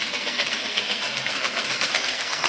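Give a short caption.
00 gauge model train running on the track: the small electric motor whirring while the wheels click rapidly over the rail joints.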